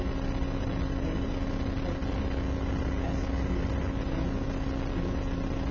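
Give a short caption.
Steady hum and hiss of room tone, with a constant low tone and nothing else happening.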